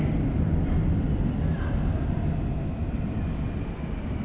Sygrou-Fix metro station, Neos Kosmos, Athens - station ambience
the departing metro trains at Sygrou-Fix station produce at remarkable deep drone after they've left the station
(Sony PCM D50, Primo EM172)
Athina, Greece, 5 April 2016, ~20:00